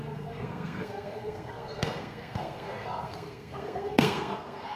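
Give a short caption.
Volleyball being struck by players' hands during a rally.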